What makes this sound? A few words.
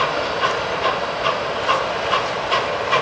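steam locomotive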